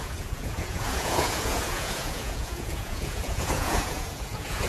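Wind rumbling on the phone microphone over the wash of sea waves, the noise swelling and easing every second or so.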